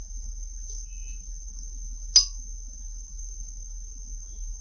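A spoon clinks once against a soup bowl about two seconds in, a short sharp click with a brief ring. A steady high-pitched hiss runs underneath.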